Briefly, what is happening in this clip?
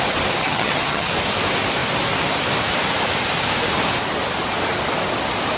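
Waterfalls and a stream cascading over rock: a steady rush of falling water.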